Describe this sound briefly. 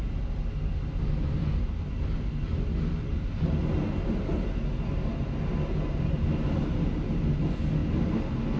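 Diesel-hauled passenger train running on the rails.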